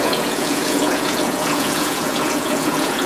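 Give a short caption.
Handheld shower wand spraying a steady stream of water over a cat in a bathtub, an even hiss of running water.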